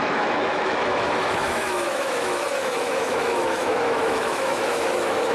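A pack of NASCAR stock cars' V8 engines running at caution pace. Their engine notes slide down in pitch as cars go by.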